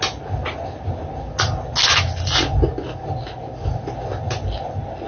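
A person chewing crispy pork chicharon close to the microphone: scattered crunches and mouth clicks, the loudest crunching about two seconds in.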